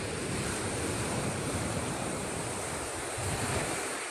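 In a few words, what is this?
ocean waves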